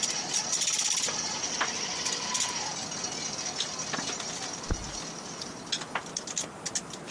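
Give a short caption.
Hand tools and loose metal parts clicking and clinking against the cast-iron block and crankshaft of a Ford flathead V8 as its connecting-rod caps and bottom end are taken apart. Irregular sharp ticks.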